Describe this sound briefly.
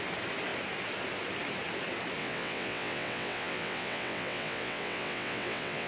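Steady rain falling on leafy garden plants: an even hiss, with a few single drops ticking a little louder here and there.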